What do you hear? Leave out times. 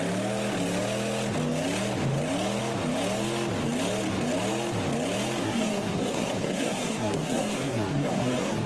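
Off-road vehicle engines revving hard and repeatedly as they plough through deep mud.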